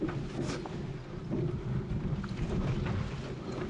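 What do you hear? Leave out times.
Mountain bike ridden fast over a bumpy grassy forest singletrack: a steady rumble from the tyres and the frame, with wind buffeting the camera microphone. Frequent sharp knocks and rattles come as the bike hits bumps.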